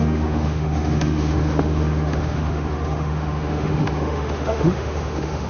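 A steady low engine hum runs on evenly, with a few faint clicks and a short rising squeak about four and a half seconds in.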